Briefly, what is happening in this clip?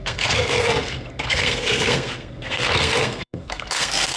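Crinkling plastic and crunching as cookies are crushed and mixed by hand, in a string of short clips that start and stop abruptly.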